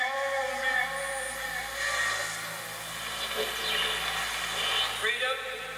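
A recorded orator's voice played loud through arena loudspeakers, with long drawn-out syllables in the first couple of seconds and again near the end, over a steady low hum.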